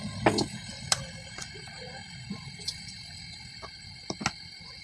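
Garlic cloves and whole spices dropped into an empty cooking pot: a handful of light, scattered clicks over a faint steady hiss.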